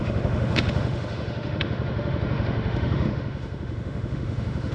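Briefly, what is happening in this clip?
A small engine running steadily at an even speed, with a few sharp clicks over it.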